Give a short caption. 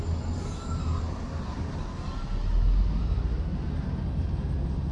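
Cabin noise aboard a MAZ 105 articulated city bus on the move.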